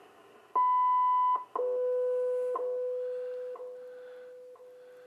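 Shortwave radio receiving the WWV time-signal broadcast: about half a second in, a high beep just under a second long marks the top of the minute. It is followed by a steady lower tone, an octave down, with a short tick every second, over faint radio hiss.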